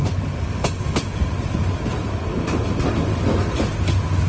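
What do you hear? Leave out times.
Intercity passenger train running, heard from inside a moving coach by its open doorway: a steady low rumble of wheels on the rails, with frequent irregular clicks as the wheels pass over rail joints.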